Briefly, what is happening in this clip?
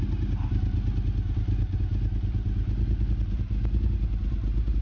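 2003 Honda RC51's 1000 cc V-twin idling steadily through a Sato Banzai carbon-fibre high-mount twin exhaust, a low, even exhaust note with no revving.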